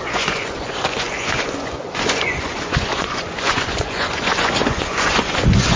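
Footsteps on soil strewn with dry fallen leaves, a string of irregular crunches and snaps.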